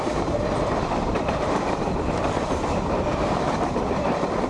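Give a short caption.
Freight train of covered hopper cars rolling past, heard from right beside the rail: a loud, steady rumble and clatter of steel wheels on the track, with a few brief high squeals of wheel on rail.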